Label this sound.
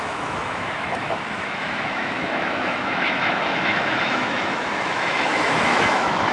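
jet airliner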